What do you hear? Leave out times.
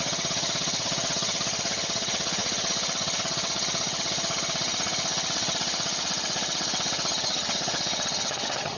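Socom Gear-built Robinson Armament XCR-RDC airsoft electric gun firing full auto on a 9.6 volt battery.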